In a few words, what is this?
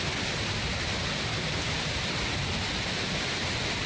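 rain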